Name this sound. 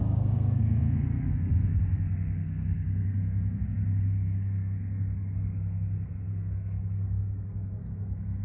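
car, locomotive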